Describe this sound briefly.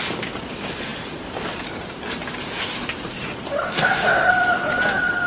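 Light wooden knocks as frame pieces are handled on a plywood workbench.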